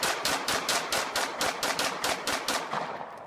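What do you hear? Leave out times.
9mm Glock pistol mag dump.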